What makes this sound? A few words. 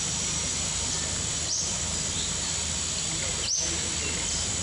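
bird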